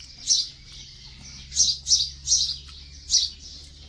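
Small birds chirping: five short, high chirps, three of them in quick succession in the middle, over a faint steady background hiss.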